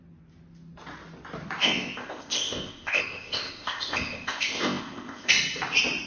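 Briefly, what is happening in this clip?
Table tennis rallies: the ball clicks sharply off paddles and the table in quick back-and-forth runs. There are three stretches of play.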